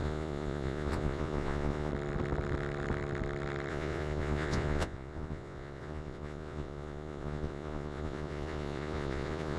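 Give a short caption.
Engine and propeller of a 3/4-scale (75%) radio-controlled Piper Cub, heard from a camera mounted on the plane in flight, with air rushing past.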